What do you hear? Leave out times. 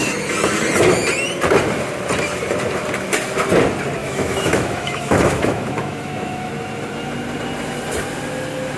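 Volvo FE 300 recycling truck's diesel engine running under a hydraulic bin lifter tipping a wheeled plastic bin into the rear hopper, with about a dozen sharp clanks and bangs of the bin against the lifter and a wavering whine.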